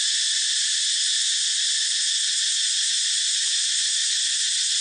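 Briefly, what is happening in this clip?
Dense, steady chorus of tropical forest insects, a loud continuous high-pitched drone that never changes.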